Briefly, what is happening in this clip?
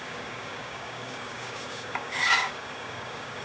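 Kitchen knife slicing a tomato on a wooden cutting board.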